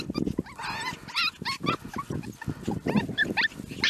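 Bichon frise puppies yipping and whining over and over in quick short high calls, with rustling underneath as they run through grass.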